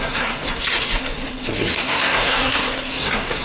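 Large paper plan sheets rustling and crinkling as they are handled, in a few brief crackles over a low room hum.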